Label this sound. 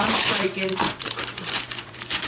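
tissue paper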